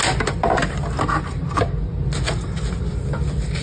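Clear acrylic cutting plates of a die-cutting machine being handled and stacked, giving several light clicks and taps in the first two seconds, then little more than a faint low hum.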